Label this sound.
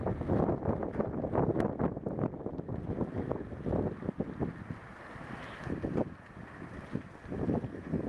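wind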